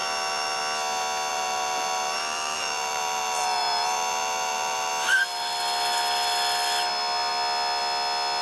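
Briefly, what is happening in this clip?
Whine of the hydraulic pump motor on a Leimbach RC hydraulic excavator, steady in pitch but dipping briefly several times as the pump is loaded.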